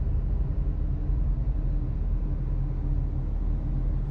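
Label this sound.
rumble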